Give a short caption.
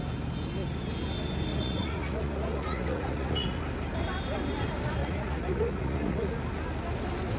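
Bus engine idling with a steady low rumble.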